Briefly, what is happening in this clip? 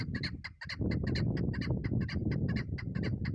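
Chukar partridge calling.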